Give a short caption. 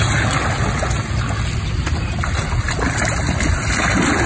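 Wet mud sloshing and splashing as baby elephants roll and thrash in a mud wallow, over steady outdoor background noise.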